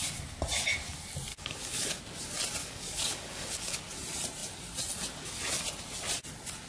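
Hands squeezing and pressing crumbly shortcrust pastry into a ball in an earthenware bowl: a run of soft, irregular rubbing and crumbling strokes, with fingers brushing the bowl's sides.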